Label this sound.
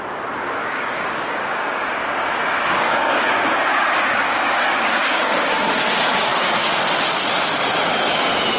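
jet airliner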